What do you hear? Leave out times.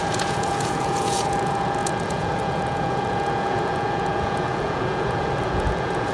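Electric air blower feeding a coal forge, running with a steady hum and a constant whine.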